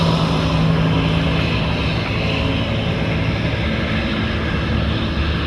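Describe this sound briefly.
The twin Rotax 4-TEC engines of a 2006 Sea-Doo Islandia 22 jet boat running under way, a steady drone with the rush of the jet spray and wake.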